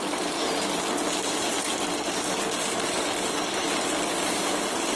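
Cream of mushroom gravy simmering in a pan, a faint steady sizzle with a few soft ticks.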